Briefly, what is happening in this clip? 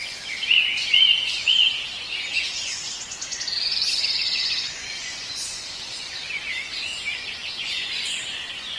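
Forest ambience: many birds chirping and trilling in short repeated phrases over a steady high-pitched background hiss.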